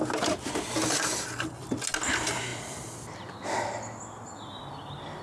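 Citroën C6's metal air-conditioning condenser being worked free and lifted out of the car's front end: rattling and scraping of metal and plastic, with one sharp clank about two seconds in, then quieter handling.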